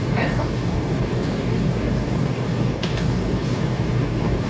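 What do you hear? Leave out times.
Steady low mechanical rumble with a constant hum. A few faint short squeaks and clicks come through it now and then.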